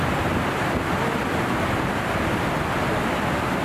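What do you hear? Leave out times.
Heavy whitewater of a large waterfall pouring and crashing over boulders close by: a loud, steady rush of water.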